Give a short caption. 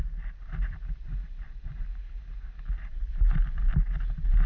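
Sliding down through deep powder snow: a steady rush of snow hissing under the feet, with low wind rumble on the microphone.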